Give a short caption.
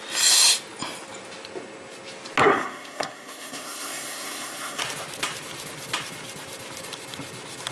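Paper towel and sandpaper rubbing and wiping over a small cured-putty test piece, with scattered small handling clicks.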